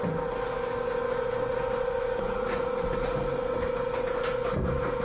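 Metal roller shutter garage door rolling up: a steady hum and light rattling of the slats, then a single loud clunk near the end.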